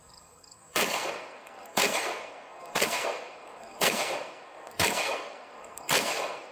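Six 9mm pistol shots from a CZ Shadow 2, about one a second, each with a short echo trailing off. Crickets chirp steadily in the background.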